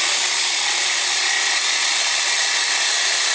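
Angle grinder cutting into the steel pipe of a racing expansion-chamber exhaust, running at a steady, even load with a loud grinding hiss.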